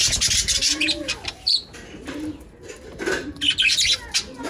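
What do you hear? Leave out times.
Budgerigars chirping and chattering in short bursts.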